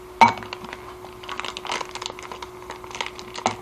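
A sharp clack of a clear plastic lid being handled about half a second in, then light crinkling and small clicks of an instant-ramen bag being handled and folded, with another click near the end.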